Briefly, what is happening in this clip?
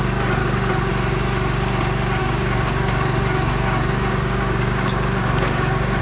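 Tractor engine running steadily at a constant pitch while pulling a bed-forming, plastic-mulch-laying planter across the field, with a steady rhythmic clatter from the implement.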